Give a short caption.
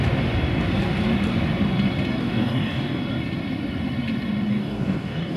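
Tatra KT4DM tram pulling away along street track, its running rumble fading as it moves off.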